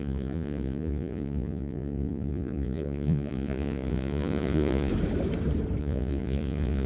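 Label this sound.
wind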